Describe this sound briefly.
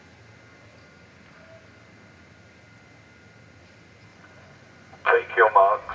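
Start of a swimming race in an indoor pool hall.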